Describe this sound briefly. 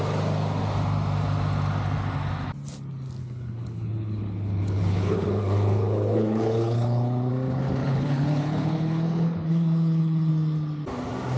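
Classic sports car engines accelerating hard and changing gear, pitch climbing and dropping with each shift, as several cars pass one after another with abrupt cuts between them.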